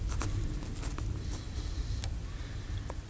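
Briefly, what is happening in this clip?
Tornado wind making a heavy, low, steady rumble.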